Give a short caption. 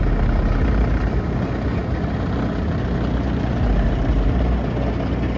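Keestrack K5 mobile screening plant running: a steady, loud, heavy machine noise from its power unit, conveyor and vibrating screen deck.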